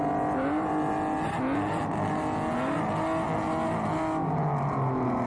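Several drift cars revving their engines while standing still. The engine notes overlap and repeatedly climb and drop in pitch.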